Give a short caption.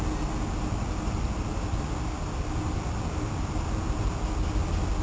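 Strong wind buffeting the microphone over the rush of a rough sea around a ship under way, with a steady low hum underneath.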